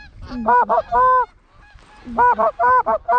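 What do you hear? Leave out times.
A flock of geese honking as they approach: many short, fainter honks throughout.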